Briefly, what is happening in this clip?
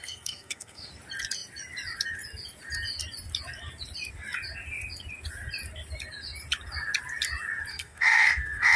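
Small birds chirping throughout.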